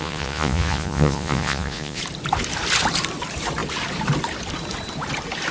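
Low background noise aboard a small fishing boat: wind on the microphone and water against the hull, with a few light knocks and clicks.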